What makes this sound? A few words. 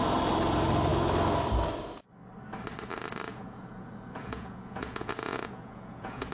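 drill and welder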